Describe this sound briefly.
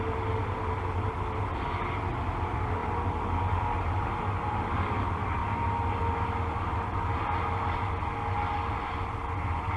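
Steady low rumble with a faint, slightly wavering hum: distant engine noise.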